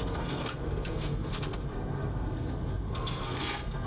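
Rally car's turbocharged flat-four engine running hard inside the cabin of a Subaru Impreza WRX STI R4 on a snow stage. Bursts of hiss and rattle over it, from snow and gravel thrown against the underbody and wheel arches, during the first two seconds and again about three seconds in.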